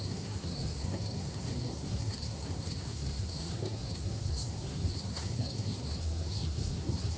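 Outdoor ambience while walking on a paved path: a low rumble of wind and handling on the microphone, light footsteps, and a faint high chirp repeating a couple of times a second in the background.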